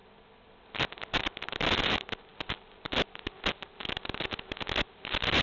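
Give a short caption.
Static from an analog FPV video link's audio channel: a steady hiss.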